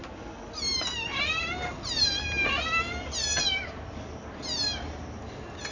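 Young domestic cats meowing while food is set down for them: about five high meows in quick succession, each falling in pitch, the loudest about two seconds in.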